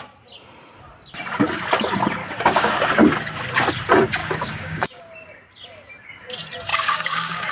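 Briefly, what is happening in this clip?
Birds chirping.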